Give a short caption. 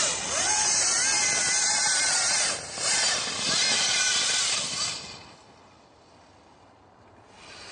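Four Flipsky 63100 brushless motors and the chain drive of a quad-motor electric downhill mountain bike whining under full throttle.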